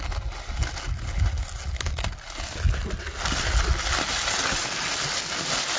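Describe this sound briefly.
Cardboard mailer box being opened by hand and tissue paper rustled and crinkled as it is pulled back, with scattered handling clicks.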